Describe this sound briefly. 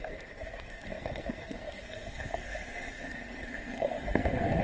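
Underwater sound of scuba divers' regulators.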